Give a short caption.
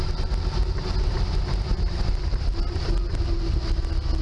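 1948 Dodge 1.5-ton truck under way, heard from inside the cab: its flathead six engine and spur-gear transmission give a steady loud low rumble, with whining tones that fall and rise as the gears are changed.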